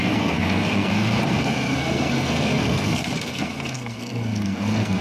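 A modified flat-fender jeep's engine revving up and down under load as it crawls through a rutted gravel mound. Its tyres crunch over the loose stones and throw some of them, with a few sharp clicks.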